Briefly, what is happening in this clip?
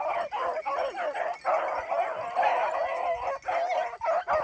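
A pack of scent hounds baying and yelping in many overlapping barks and howls, giving tongue as they hunt a rabbit.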